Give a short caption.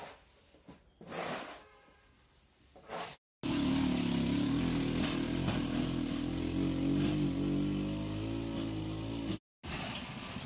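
Shovels scraping and scooping a pile of chopped straw feed off a concrete floor in a few short strokes.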